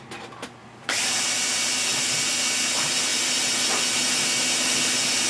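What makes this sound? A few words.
cordless drill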